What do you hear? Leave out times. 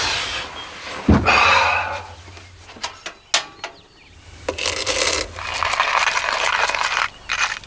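Manual coffee grinder being hand-cranked, with a sharp knock and clinks.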